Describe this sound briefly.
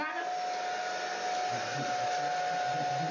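Hand-held hair dryer with a comb attachment running steadily, a rushing hiss with a constant whine.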